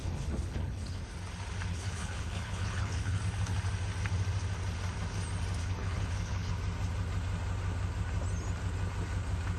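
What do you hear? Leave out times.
Engine and tyre noise of a converted camper vehicle driving slowly on a gravel road, heard from inside the cab.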